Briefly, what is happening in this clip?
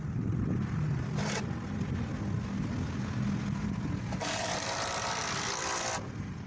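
Wheel loader's engine running with a steady low rumble.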